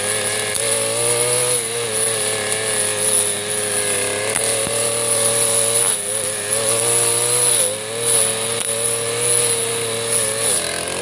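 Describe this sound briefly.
Backpack brush cutter's petrol engine running at high speed while its metal blade cuts thick, dense carpet grass. The engine note sags and recovers several times as the blade takes the tough grass.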